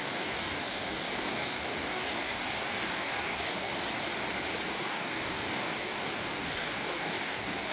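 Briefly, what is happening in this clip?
Water of a rushing spring flowing steadily.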